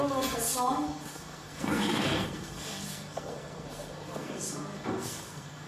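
A woman's voice briefly over a microphone, then about two seconds in a loud half-second burst of noise, with a low steady hum underneath.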